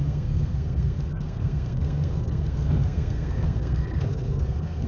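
Car cabin noise while driving slowly on a wet road: a steady low rumble of engine and tyres.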